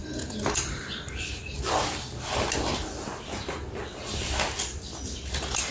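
Scissors snipping through folded craft paper: three sharp snips a couple of seconds apart, with softer rustling of paper between them.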